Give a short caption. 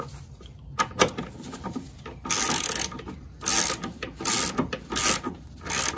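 Socket ratchet clicking in repeated strokes as the upper engine mount nuts are worked off.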